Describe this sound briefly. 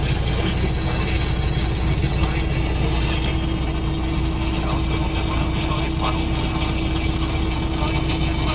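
Semi-truck's diesel engine idling, heard from inside the cab: a steady low drone with a constant hum above it.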